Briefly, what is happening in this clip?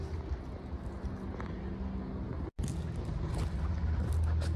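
Footsteps through dry leaf litter and twigs on a forest floor.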